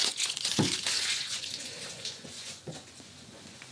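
Cellophane wrapper being torn open and crinkled off a deck of playing cards. It is loudest in the first second and dies away by about three seconds in.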